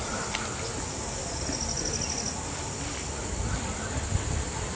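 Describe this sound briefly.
Insects chirping in a steady, high, continuous drone.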